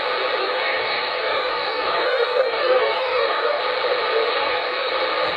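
Uniden 980SSB CB radio's speaker giving a steady static hiss on channel 38, with faint wavering signals buried under the noise.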